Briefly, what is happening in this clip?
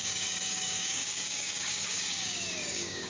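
Angle grinder grinding the steel of a Fiat 480 tractor clutch pressure plate, its pitch sliding up and down as the disc bites.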